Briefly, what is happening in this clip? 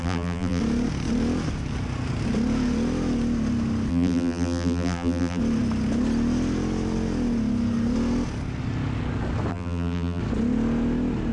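A quad ATV's engine running under load on a rough dirt trail, its pitch repeatedly rising and falling as the throttle is opened and eased, over a steady low rumble.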